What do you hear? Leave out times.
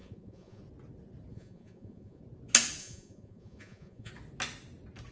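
Adjustable aluminium underarm crutch being shortened: a series of sharp metallic clicks and clacks as its height-adjustment parts are worked.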